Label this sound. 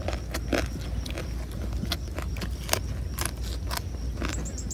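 bird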